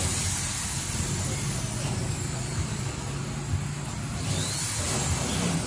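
Car engine running at low speed as a car drives slowly past, a steady low hum.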